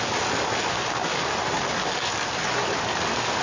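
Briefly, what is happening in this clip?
Pond fountain's vertical water jet falling back onto the pond surface: a steady, even splashing.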